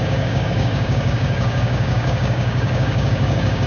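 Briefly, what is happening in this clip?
Predator 670cc V-twin engine running steadily as it warms up, firing on both cylinders without surging or pulsing now that its electric fuel pump has a return line to the tank to ease pressure on the carburetor.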